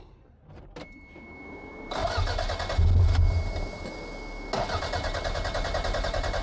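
Toyota MR2 turbo engine cranking on the starter in an even rhythm without catching, with a short lull about halfway before it cranks on. This is a crank-no-start that the vacuum hose and clamp repairs have not cured. A thin, steady high tone sounds underneath.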